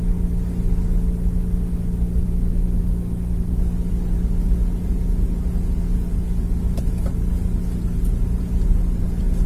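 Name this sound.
wiring work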